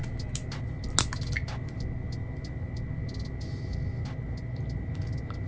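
Small fragrance-oil sample bottles being handled, with a couple of sharp clicks at the start and another a little over half a second in, then lighter, irregular ticks and taps.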